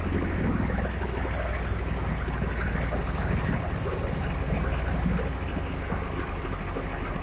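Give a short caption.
Diesel-engined mobile wood chipper running loudly, its engine holding steady under a constant crackle of branches being fed in and chipped.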